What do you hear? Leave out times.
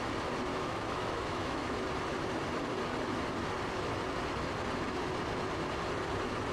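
Steady in-flight cabin noise of a Cessna Citation XLS business jet: airflow over the fuselage and the hum of its twin turbofan engines, unchanging throughout.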